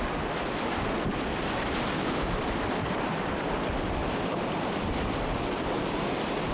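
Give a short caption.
Rushing whitewater and splashing around a racing kayak running down a river, a steady loud wash throughout, with wind buffeting the camera microphone.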